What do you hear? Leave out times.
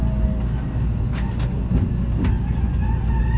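A JR West 223 series electric train running, heard from on board: a steady low rumble.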